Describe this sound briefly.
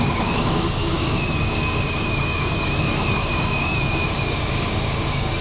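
Hand-held power drill whining as it works into the top of a steel heating-oil tank, its pitch wavering under load.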